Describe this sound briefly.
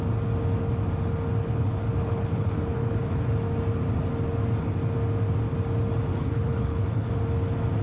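John Deere S680 combine running, heard from inside the cab.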